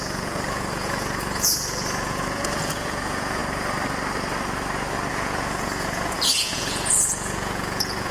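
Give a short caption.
Go-kart engine running continuously under throttle from on board, its pitch drifting slightly up and down through the corners, with a few brief high-pitched squeals.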